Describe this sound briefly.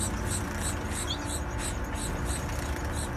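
Small aviary finches calling.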